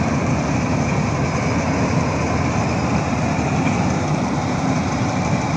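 Tracked rice combine harvester running steadily as it harvests standing rice: a continuous engine drone with mechanical noise over it.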